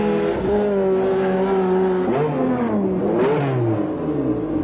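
Racing car engine running at steady high revs, then dropping in pitch a little past halfway, wavering briefly and falling again as the revs come down.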